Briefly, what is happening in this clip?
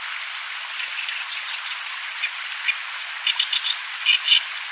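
A steady outdoor hiss with several runs of short, rapidly repeated chirping calls from small animals.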